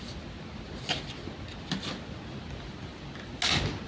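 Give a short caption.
Fingers handling and pressing paper sticker pieces onto a paper plate: scattered soft taps and paper rustles, with four sharper clicks spread through.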